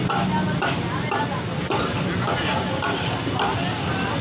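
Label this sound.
spatula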